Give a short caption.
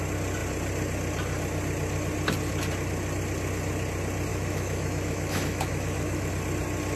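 Massey Ferguson loader tractor's diesel engine running steadily.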